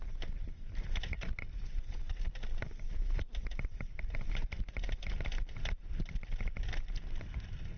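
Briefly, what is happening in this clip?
Mountain bike riding fast down a dirt forest trail, heard from a camera on the bike or rider: tyres running over dirt with frequent knocks and rattles from the bike over bumps and roots, under a heavy low wind rumble on the microphone.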